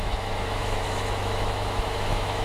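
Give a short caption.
Motorcycle engine hum under wind rush, heard from on board at road speed.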